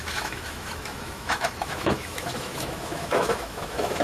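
Hands handling a small cardboard parts box and its wax-paper wrapping: soft rustling with a few scattered light knocks on the table. The knocks are loudest about two seconds in and again after three seconds.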